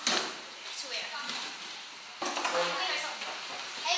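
Children's voices talking, with a sharp knock about a quarter second in.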